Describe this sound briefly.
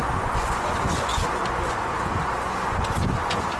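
Steady low rumble of a car's interior with a few soft knocks.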